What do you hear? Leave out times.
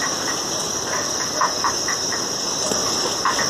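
Night insect chorus: a steady high-pitched shrill of crickets.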